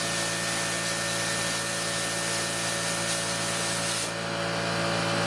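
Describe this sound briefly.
Plasma cutter with an S45 torch cutting quarter-inch plate: a steady hiss of the arc and air jet over a humming drone.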